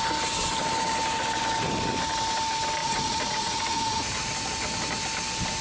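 A motor running steadily with a high whine over a steady rush of air, used in clearing lint from a clogged dryer vent.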